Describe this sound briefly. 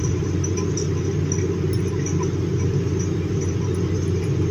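Steady low rumbling background noise, even throughout, with faint scattered ticks.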